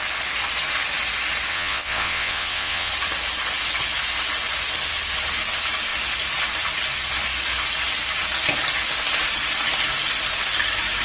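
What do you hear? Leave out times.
Duck pieces deep-frying in hot oil in a pan, a steady sizzle with fine crackles, while they are fried until browned.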